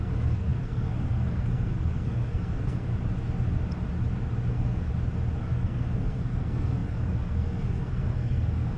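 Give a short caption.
A steady low mechanical hum.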